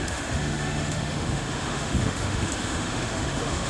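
Wind buffeting a phone microphone held out of an open car window, a steady rush of noise, with a faint low hum from the car.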